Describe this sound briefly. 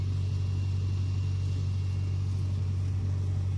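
Cessna 150's Continental O-200 four-cylinder engine running at low taxi power, heard inside the cabin as a steady low drone.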